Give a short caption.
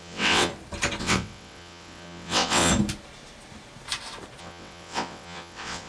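A wooden interior door rattling and knocking in its frame as a cat paws at its edge.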